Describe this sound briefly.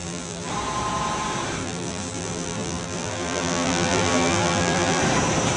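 Micro milling machine running with a steady hiss.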